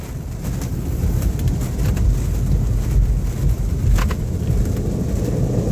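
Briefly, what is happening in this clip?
Rotating brush of a PDQ ProTouch Tandem car wash scrubbing across the windshield and body, heard from inside the car: a low rumble with water spattering on the glass.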